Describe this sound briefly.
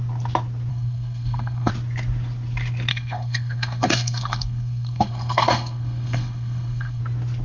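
Irregular typing and clicking on a computer keyboard.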